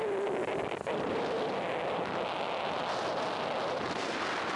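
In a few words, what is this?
wind noise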